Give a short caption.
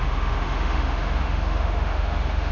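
A farm machine's diesel engine running steadily close by, with an even low throb.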